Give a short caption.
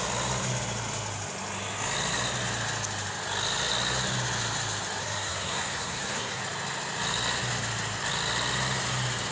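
Universal 650 tractor's four-cylinder diesel engine running, its pitch shifting up and down.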